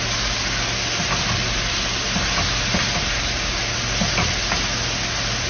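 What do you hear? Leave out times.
Minced meat sizzling steadily in a flat metal pan over a gas burner.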